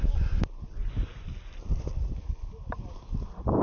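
Wind buffeting the microphone and rustling movement through wet heather. The heavy low rumble eases off after a sharp click in the first second. A short laugh comes about two seconds in, and the rustling surges near the end.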